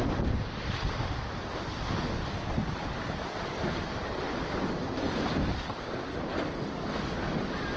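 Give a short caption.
River whitewater rapids rushing and churning around an inflatable raft, with irregular louder splashes against the raft and wind buffeting the microphone.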